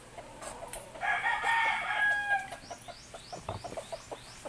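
A rooster crows once, starting about a second in and lasting about a second and a half, amid a run of short, quick clicking sounds.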